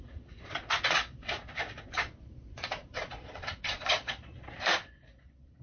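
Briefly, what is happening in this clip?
A Nerf Sledgefire break-action blaster being worked by hand: a string of plastic clicks and clacks as the barrel is cracked open, a shell is loaded and the barrel is snapped shut.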